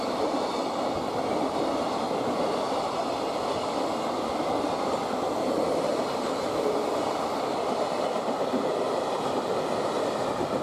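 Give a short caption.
JR Freight EF210 electric locomotive and a long train of container wagons passing at speed, with the steady clatter of the wheels over rail joints.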